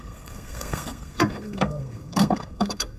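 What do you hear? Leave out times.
Irregular sharp metallic clinks and clicks of a wrench worked on the crankshaft pulley bolt of a 1970 VW Beetle's air-cooled flat-four. The engine is seized and the bolt barely moves.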